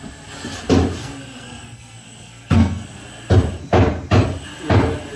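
Seven sharp knocks on wooden cabinetry, each with a low thump. The first two are a couple of seconds apart and the last five come about every half second.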